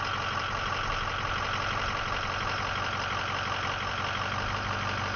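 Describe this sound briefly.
A Ford Excursion's 6.0-litre Power Stroke V8 diesel idling steadily, with a steady whine on top.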